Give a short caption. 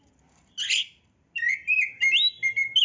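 Black-breasted Oriental magpie-robin singing loudly in repeated bursts of rapid chirps, whistled glides and harsh clicking notes.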